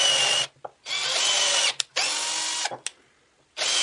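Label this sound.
cordless drill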